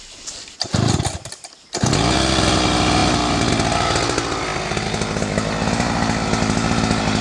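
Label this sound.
chainsaw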